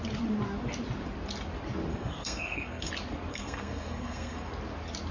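Close-up eating sounds: fingers mixing and squishing rice with dal and curry on plates, chewing, and many small scattered clicks and smacks.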